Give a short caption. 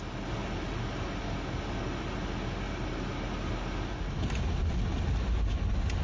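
Car cabin noise while driving on snowy, slushy roads.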